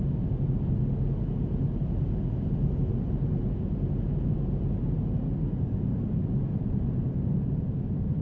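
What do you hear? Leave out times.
Steady rumble of a car on the move, with engine and tyre-on-asphalt noise heard from inside the cabin.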